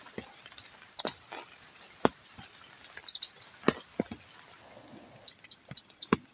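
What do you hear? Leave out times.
Blue-crowned hanging parrot giving short, sharp, high-pitched chirps at irregular intervals, sometimes two to four in quick succession.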